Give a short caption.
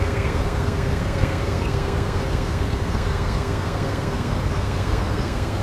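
Outdoor ambience: a steady low rumble with a faint hum, and faint scattered bird chirps throughout.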